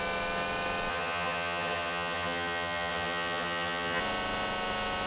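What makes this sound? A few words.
aircraft engine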